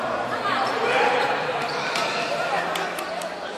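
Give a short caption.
Futsal being played in a reverberant gym: players and spectators shouting indistinctly, with short knocks of the ball being kicked and bouncing on the hard court.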